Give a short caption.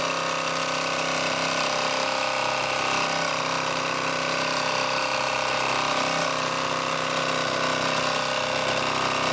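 Mamod SE2 toy steam engine running, its single oscillating cylinder giving a fast steady beat over hissing steam.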